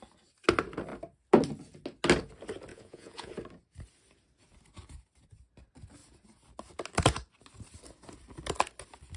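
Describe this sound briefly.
Thick cardboard map tiles and punchboard sheets being handled, shuffled and set down in a cardboard game box.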